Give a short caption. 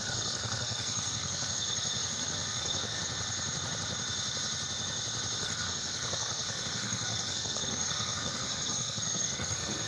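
Boeing CH-47 Chinook tandem-rotor helicopter running on the ground with its rotors turning: steady high turbine whine from its twin turboshaft engines over a rumbling rotor noise.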